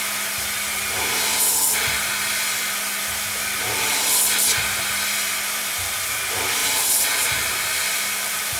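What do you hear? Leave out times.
Tormach CNC lathe single-point threading a steel part with a custom form tool: a steady spraying hiss and a low spindle hum.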